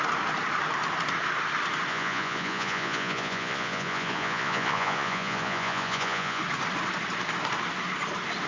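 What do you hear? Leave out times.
Miniature steam train running along its track, a steady rumble and rattle of carriage wheels on the rails heard from an open carriage.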